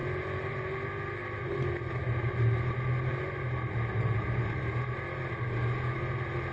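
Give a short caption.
Dirt-track race car's engine at racing speed, heard from inside the cockpit, its pitch rising and falling as the driver gets on and off the throttle around the laps.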